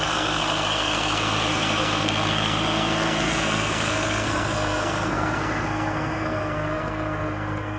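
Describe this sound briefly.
Farm tractor's diesel engine running steadily under load while it pulls a tine cultivator through dry soil.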